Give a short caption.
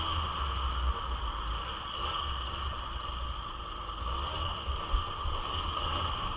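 Suzuki LT80 quad's small two-stroke single-cylinder engine running as it is ridden.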